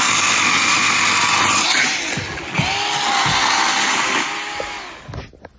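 A small motor or power tool running, with a whine that rises, holds and falls away in the middle, then fading out near the end.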